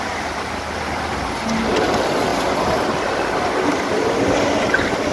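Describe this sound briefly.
Water jets of a large public fountain splashing into the basin.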